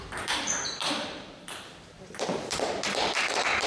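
A table tennis ball knocking back and forth off bats and table, with a short ringing ping on each hit, for a few last strokes of a rally. After a brief lull, from about two and a half seconds in, spectators start clapping and the applause builds.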